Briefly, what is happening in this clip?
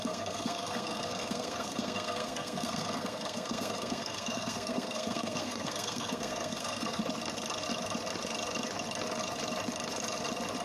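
Electric bakery stand mixer starting up abruptly and running steadily, its motor and gearing giving a constant hum of several steady tones as the flat beater churns butter cream icing in a steel bowl.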